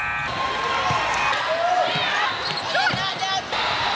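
Basketball bouncing on a hardwood gym floor as a player dribbles, with sneakers squeaking on the court and voices in the gym, mostly in the second half. A short steady tone sounds right at the start.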